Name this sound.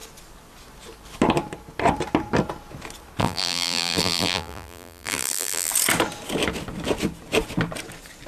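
drill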